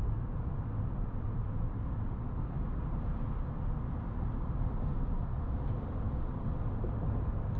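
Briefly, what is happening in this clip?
Steady road and wind noise inside the cabin of a 2022 GMC Sierra 1500 pickup cruising at highway speed.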